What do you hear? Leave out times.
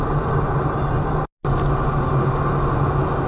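Steady low hum of a car's engine, heard from inside the cabin.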